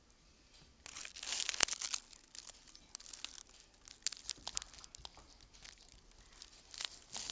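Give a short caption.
Dry straw nesting material rustling and crackling in irregular bursts.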